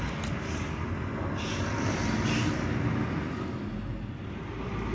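Highway traffic going past: a steady low rumble of engines and tyres that swells as a vehicle goes by about two to three seconds in.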